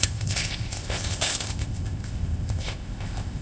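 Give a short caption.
Foil wrapper of a Pokémon booster pack crinkling and tearing as it is ripped open, with the cards shuffled out of it.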